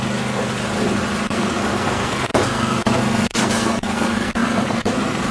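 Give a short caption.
Crop chopper trolley for pepper plants running: a steady motor hum at two low pitches under a constant noisy rush, broken by a few very short dropouts.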